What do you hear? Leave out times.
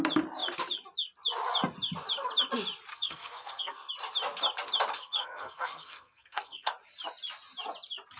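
Chickens clucking, with many short, high calls repeated throughout.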